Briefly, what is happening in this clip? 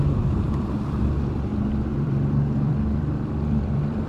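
Twin Mercury 75 outboard motors running steadily with the boat under way: a steady low hum over the rush of water and wind.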